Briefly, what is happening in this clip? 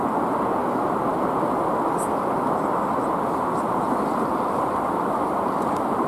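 A steady, even rushing noise that holds the same level throughout, with no clear engine or motor tone in it.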